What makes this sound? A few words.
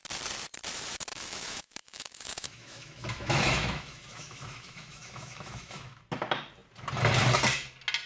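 welder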